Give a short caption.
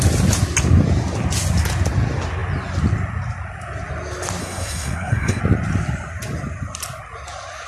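Footsteps and brushing through dry weeds on gravelly ground.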